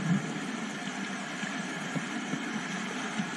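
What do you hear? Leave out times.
Whitewater rapids rushing around a kayak as it runs a rocky river, heard close up from a camera on the boat, with paddle splashes.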